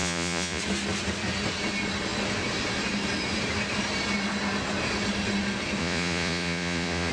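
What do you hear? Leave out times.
A freight train of tank cars rolls past hauled by CSX GE AC44CW diesel locomotives, its wheels clattering on the rails.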